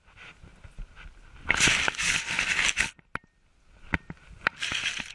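Grass and fur scraping against a dog-worn GoPro as the dog rolls in the grass. Two long crackling, rustling bursts come about one and a half and four and a half seconds in, with sharp knocks of the camera housing between them.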